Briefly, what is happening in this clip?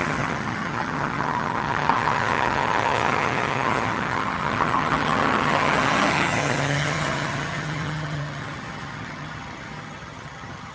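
City street traffic: cars driving past in a steady wash of road noise.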